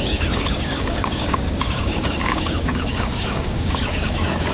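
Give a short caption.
Open-air swamp ambience with faint bird chirps, broken by a few single sharp clicks.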